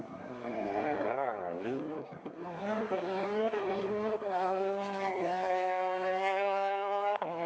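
Rally car engine revving hard through a hairpin, its pitch rising and falling with the throttle. It then holds high revs and climbs slowly in pitch as the car accelerates away, with brief breaks at gear changes.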